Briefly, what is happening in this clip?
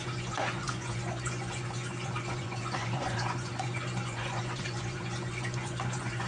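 A metal ladle stirring glutinous rice in coconut milk in a pot: liquid sloshing and dripping, with a few sharp clinks of the ladle against the pot, over a steady low hum.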